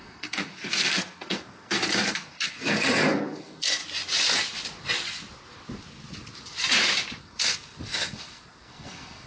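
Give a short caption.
Shovel digging into soil and throwing it into a metal wheelbarrow.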